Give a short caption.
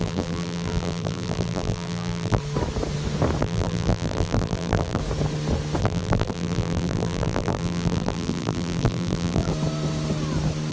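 Speedboat engine running steadily at speed, with water rushing along the hull and wind buffeting the microphone.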